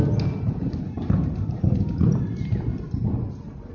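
A horse's hoofbeats on the soft sand footing of an indoor arena as it canters away: irregular dull thumps that grow fainter.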